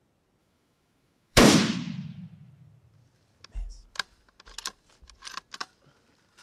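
A single rifle shot about a second in: a sharp crack whose boom rolls away over a second and a half. A few quieter clicks and knocks follow.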